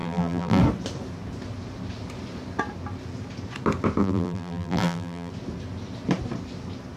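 Small handling knocks and clicks as black electrical tape is wrapped around a jar lid: a sharp knock about half a second in, then a quick run of snips from scissors cutting the tape about three and a half seconds in, and a few lighter taps after.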